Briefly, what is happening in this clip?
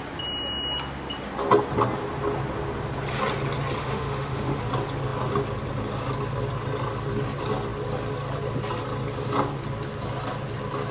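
Water rushing into a lock chamber as the sluices let it fill.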